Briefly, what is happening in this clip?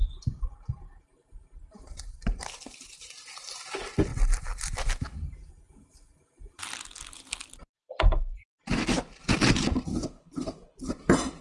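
Close-up food-prep sounds: cling film crinkling and toasted bread crunching as a sandwich is wrapped and cut. A run of knife strokes follows.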